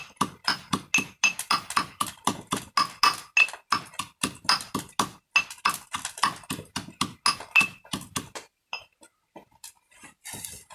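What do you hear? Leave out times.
Masala being pounded by hand.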